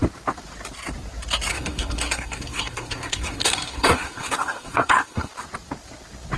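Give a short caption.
Scattered clicks, taps and scrapes of hand work on a bathroom basin and its plumbing fittings, with a few sharper knocks.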